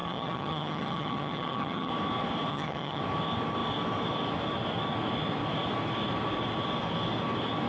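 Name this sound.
crickets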